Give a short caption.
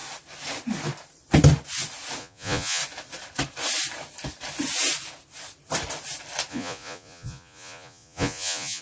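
Rustling of clothes and crinkling cardboard as someone kneels and shifts inside a cardboard box packed with clothes.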